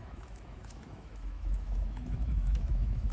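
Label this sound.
wind noise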